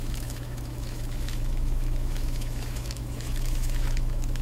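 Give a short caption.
Bubble wrap squeezed and rubbed between fingertips.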